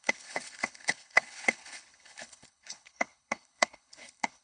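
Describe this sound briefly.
Cleaver mincing boiled pork on a chopping board.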